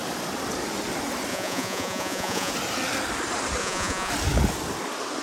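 Steady rush of water from a waterfall and its rocky stream, with a brief low rumble about four and a half seconds in.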